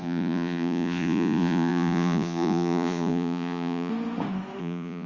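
Ford Escort Mk2 rally car accelerating hard past at full throttle, engine pitch climbing, with a sharp drop at an upshift about two and a half seconds in and another just after three seconds, then fading as it pulls away.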